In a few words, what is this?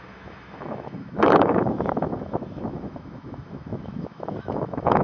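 golf club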